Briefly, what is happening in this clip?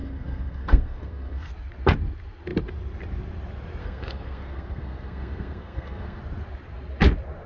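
Doors of a 2019 Chevy Blazer being opened and shut.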